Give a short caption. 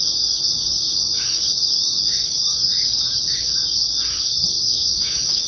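A steady, high-pitched chorus of insects, crickets or cicadas, droning without a break, with scattered short chirps over it.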